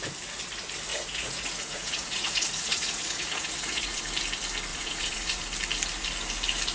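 Steady rain falling, a constant hiss sprinkled with the patter of many small drops.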